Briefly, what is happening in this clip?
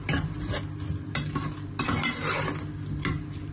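A metal spoon stirring and scraping onions and spices sizzling in oil in a cooking pan.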